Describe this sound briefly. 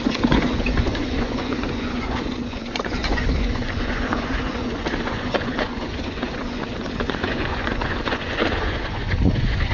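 Full-suspension enduro mountain bike (Santa Cruz Bronson) riding down a dry, rocky dirt trail: continuous tyre and frame noise over the ground with many small knocks and rattles, mixed with wind on the camera.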